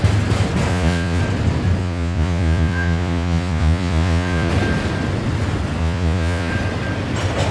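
A train rolling steadily past, its cars and wheels on the rails making a heavy continuous rumble. A short high tone comes from the wheels about every two seconds.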